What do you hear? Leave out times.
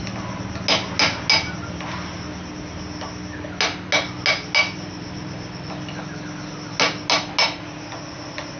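Hammer blows on metal, each strike ringing briefly.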